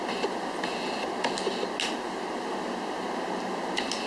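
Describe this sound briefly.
Irregular sharp clicks and taps as small round figure bases and discs are handled and fitted together by hand, over a steady background hiss.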